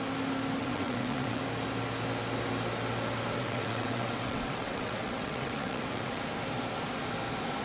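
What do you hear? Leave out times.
Steady hum of running machine-shop equipment with a steady low tone.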